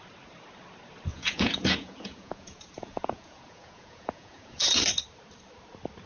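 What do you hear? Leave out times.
Metal tags on a small dog's collar jingling in a few short spells as the dog moves and pokes about.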